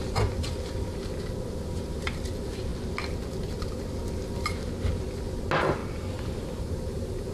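Sharp metal clinks and clicks as a ring sizing tool is handled and fitted over a 200-4R transmission center support's stator hub to size new teflon sealing rings, with one louder metal clatter about five and a half seconds in. A steady hum runs underneath.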